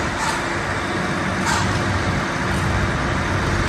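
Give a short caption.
Street ambience of an open city square: a steady low rumble of motor traffic, with a few faint clicks.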